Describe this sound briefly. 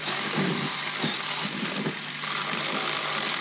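Chainsaw running at full throttle and cutting wood in two long runs.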